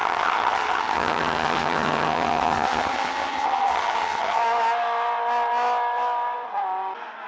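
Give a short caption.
Peugeot 205 hillclimb race car engine revving hard.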